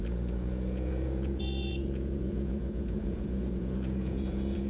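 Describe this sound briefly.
Kawasaki ZX-10R inline-four engine running under way.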